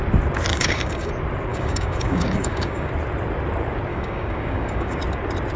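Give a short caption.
Camping gear being handled at a tent.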